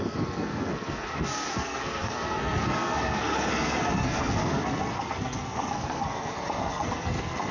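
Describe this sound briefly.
Indian Railways WAP-4 electric locomotive and its passenger coaches passing, the coach wheels clicking rhythmically over rail joints over a steady rolling rumble.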